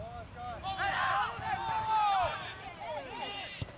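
Several voices shouting and yelling over one another, with some long drawn-out calls, as a soccer attack goes in on goal. A single short knock comes near the end.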